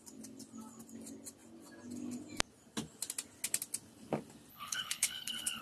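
A kitchen knife paring the skin off a green mango: faint, quick clicks and scrapes of the blade on the peel. They are sparse at first and come thickly in the second half.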